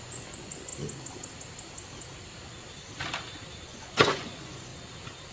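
A quick, faint series of about ten high chirps, then a small knock and a sharp, louder knock about four seconds in.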